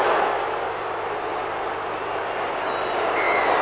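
Steady noise of a large stadium crowd, dipping a little in the middle and swelling again towards the end.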